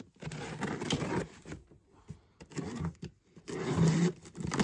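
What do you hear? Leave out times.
A cardboard shipping box being opened: the packing tape is slit and the flaps are pulled back, in two rough scraping, rustling bursts with a few sharp clicks.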